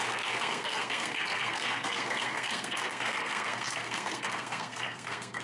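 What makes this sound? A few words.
applause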